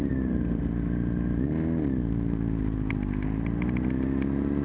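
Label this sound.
motorcycle engine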